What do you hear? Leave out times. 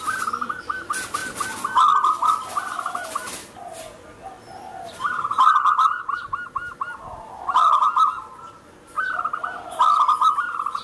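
Zebra dove (perkutut) singing over and over.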